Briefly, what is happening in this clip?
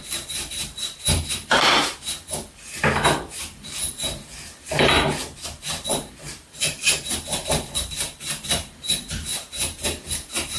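A small stiff brush scrubbing caked dirt off the flywheel fan vanes of a Husqvarna chainsaw.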